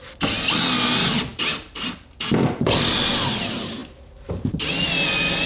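Cordless drill driving wood screws through a wooden rack into a plywood wall. There are three runs of the motor whine, a second or two each, with a few short trigger blips between the first two, and the pitch shifts as the screws bite.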